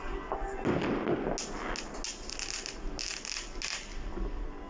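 Fireworks going off: two sharp bangs about a second in, then a run of quick crackling pops that stops about four seconds in.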